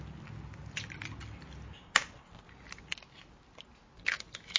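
Eggshells cracked with a metal spoon: sharp taps and cracks, a loud one about two seconds in, then a quick cluster of taps near the end.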